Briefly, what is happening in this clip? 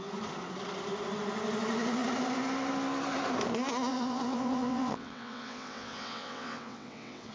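Rally car engines revving hard one after another on a gravel stage, each note climbing and stepping through gear changes as the car accelerates past, with tyres skidding on gravel.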